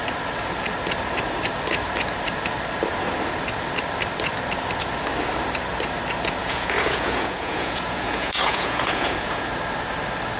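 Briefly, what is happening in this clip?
Hair-cutting scissors snipping through hair in faint, short clicks, often in quick little runs.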